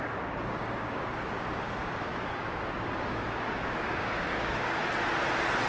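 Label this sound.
road traffic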